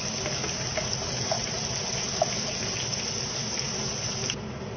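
Ginger-garlic paste and whole cumin seeds frying in hot oil in a non-stick pan, a steady sizzling hiss with a few light taps of a spatula. The sizzle cuts off abruptly near the end.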